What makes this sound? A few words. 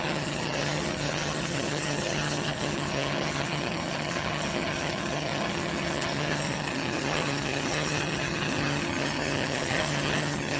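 model airplane engine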